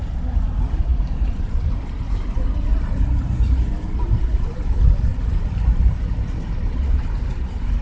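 Wind buffeting the microphone: an uneven low rumble throughout, with no calls from the resting ducks.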